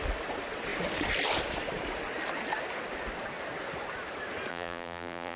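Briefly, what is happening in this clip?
River water rippling where its current runs out into a lake, a steady rush of water mixed with wind on the phone's microphone.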